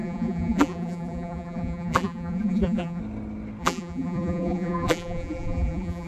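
Sharp cracks of red oak fibres snapping, about seven spread unevenly over several seconds, as a partly split log is levered apart with a peavey.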